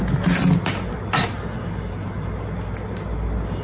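Handling noise from a drone battery strap being pulled through a carbon-fibre frame: a brief rasp at the very start, then a few light clicks and taps about half a second to one and a half seconds in, fading to faint small ticks.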